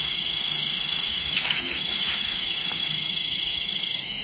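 Steady outdoor insect chorus, a continuous high-pitched trilling, with a few faint brief clicks near the middle.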